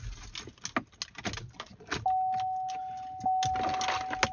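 Rattling and clicking of a plug and its cable being fiddled with. About halfway through, the 2015 Chevrolet Impala's warning chime starts: a single steady tone struck again about every second, ringing on between strikes.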